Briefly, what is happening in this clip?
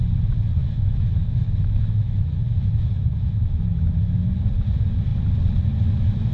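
Inside a car's cabin at highway speed: a steady, loud low rumble of road and wind noise with the engine droning underneath.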